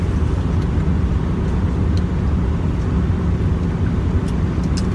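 Steady low rumble of a moving vehicle heard from inside the cabin, with a few faint clicks.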